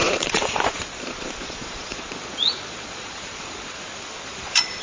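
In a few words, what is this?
bell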